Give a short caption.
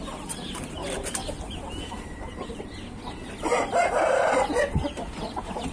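Índio roosters crowing.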